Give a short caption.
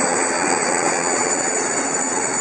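Green Cargo Rc4 electric locomotive hauling a freight train past, with wagons and wheels rolling by in a steady rush of noise that grows louder as the train comes close, and a steady high whine on top.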